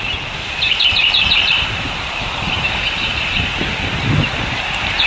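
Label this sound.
chirping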